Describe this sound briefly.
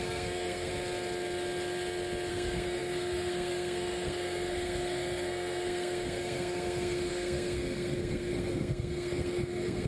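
Outboard motor running steadily under way, pushing a welded aluminum skiff, with wind and water rushing past.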